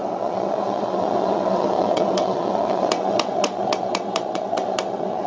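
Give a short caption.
Hand hammer forging red-hot wrought-iron tong stock on the anvil.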